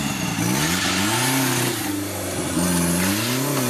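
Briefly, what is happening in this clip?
Engine of a modified off-road 4x4 competition truck revving up and down over and over as it crawls and climbs through rough ground.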